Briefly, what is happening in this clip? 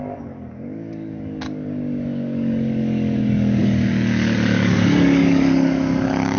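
Moto Guzzi Bellagio's 940 cc V-twin, breathing through Quad D aftermarket mufflers, accelerating past at close range.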